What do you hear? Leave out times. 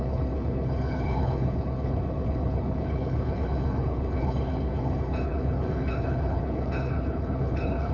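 EMD GP9 diesel-electric locomotive under way at low speed. Its 16-cylinder 567 diesel engine drones steadily under the rumble of the wheels on the rails, heard from the cab doorway.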